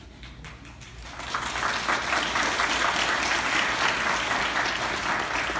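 Audience applauding: a few scattered claps at first, swelling to full, dense applause about one and a half seconds in.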